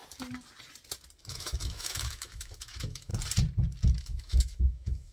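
Clear plastic protective film on a diamond painting canvas crinkling as it is peeled back and handled, with a run of dull thumps from about one and a half seconds in.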